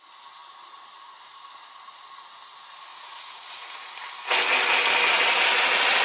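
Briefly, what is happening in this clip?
Steam hissing from a scratch-built 0-8-4 live-steam locomotive as steam is let through it. A faint hiss builds slowly.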